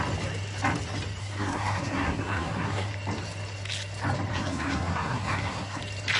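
Cement brick-making machine running with a steady low hum, with a few short sharp sounds over it: one right at the start, one about half a second in, one about three and a half seconds in and a louder one near the end.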